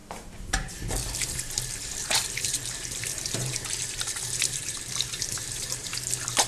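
Kitchen tap running into the sink as flour is washed off hands under it, with small splashes; the water comes on about a second in.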